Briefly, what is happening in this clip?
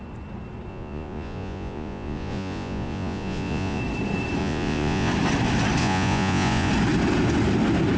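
A train approaching along the line.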